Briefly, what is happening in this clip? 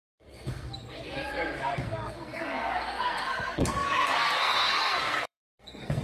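Players and spectators calling and shouting in a gymnasium during a volleyball rally.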